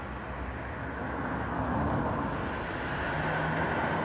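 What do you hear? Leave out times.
Street traffic noise from passing cars.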